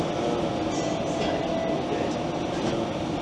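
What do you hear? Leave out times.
A TTC Flexity Outlook low-floor streetcar running along its track, heard from inside the car.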